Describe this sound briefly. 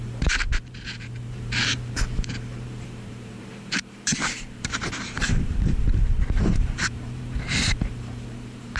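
Handheld action camera being moved and handled: rubbing and sharp knocks on the camera and its microphone, over a steady low hum.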